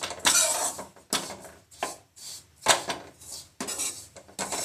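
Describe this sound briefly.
Slotted steel spatula scraping and stirring bread crumbs against a steel kadhai, with repeated, irregular scraping strokes as the crumbs are lightly roasted in ghee.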